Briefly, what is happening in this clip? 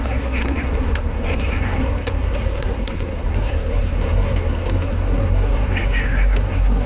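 Wild honeybees buzzing steadily from a nest in a rock crevice, stirred up as a rod probes the hole. Scattered sharp clicks of the rod knocking against stone.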